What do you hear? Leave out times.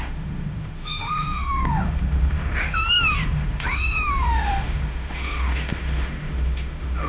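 Young kittens mewing.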